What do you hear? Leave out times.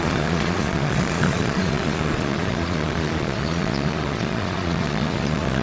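Steady low background rumble, even throughout, with a few faint clicks.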